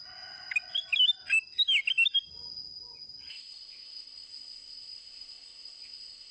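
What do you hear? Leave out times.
Ruby-throated bulbul (kutilang emas) singing.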